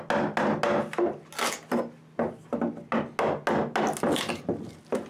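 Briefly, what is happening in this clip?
A mallet knocking repeatedly on wood, irregular sharp blows that drive the cleats off a plank lid.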